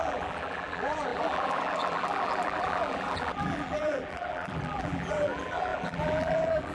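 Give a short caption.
Live basketball game sound: sneakers squeaking on the hardwood court and a ball bouncing, over steady crowd chatter.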